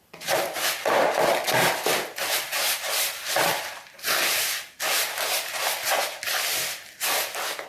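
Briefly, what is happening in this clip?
A hand and a spoon working cassava starch moistened with boiling water in a plastic bowl: irregular dry rubbing and scraping strokes, one after another.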